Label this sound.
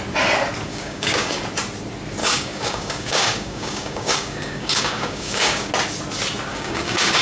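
laughter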